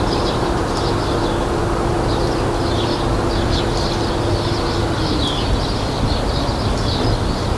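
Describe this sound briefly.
Small birds chirping again and again over steady outdoor background noise.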